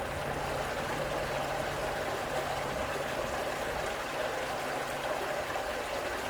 The presence of the underground stream flowing underground can be hear occasional through drain grills in the road. It's path can be followed by ear by listening out for such clues.
Praha, Česko